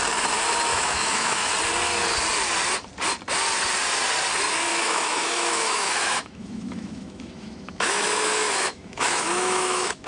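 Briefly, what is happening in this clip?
Black & Decker Alligator battery lopper's small electric chainsaw running in repeated bursts as it cuts through dead branches. It stops briefly several times as the trigger is released between cuts, and the motor's pitch sags now and then as the chain bites into the wood.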